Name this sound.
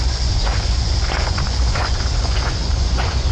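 footsteps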